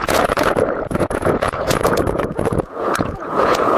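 Whitewater rushing and splashing close to the microphone, with many sharp knocks and splashes.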